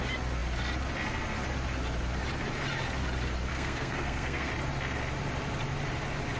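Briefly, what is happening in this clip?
Tata 3118 twelve-wheeler truck's diesel engine running steadily under way, heard from inside the cab as a continuous low hum with road noise.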